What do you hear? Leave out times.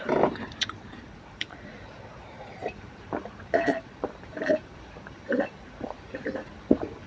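Close-miked eating sounds: chewing with wet mouth clicks and smacks.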